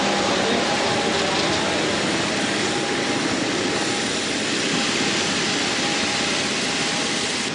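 Jet airliner engines running, a loud, steady rushing roar with faint steady tones in it.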